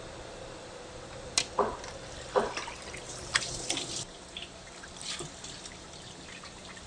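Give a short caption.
Water splashing and dripping as thinly sliced raw fish is rinsed and drained in baskets and a steel bowl, with scattered light clicks of the baskets.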